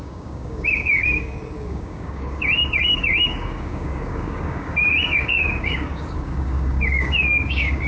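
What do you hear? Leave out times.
A small bird chirping.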